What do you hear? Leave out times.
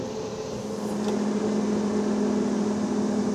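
Volvo EC380E crawler excavator's diesel engine running at a steady pitch as the machine works.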